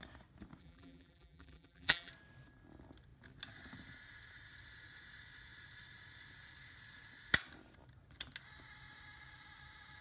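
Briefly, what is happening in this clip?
Plastic-and-metal clicks and snaps of a Sony Walkman cassette player being handled: its cassette door and transport keys.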